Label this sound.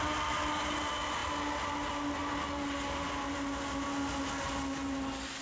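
freight train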